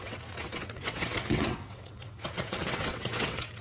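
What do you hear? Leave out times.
A plastic pouch rustling and crinkling as it is handled and tipped out. Small plastic tools clatter and click onto a wooden table in irregular taps.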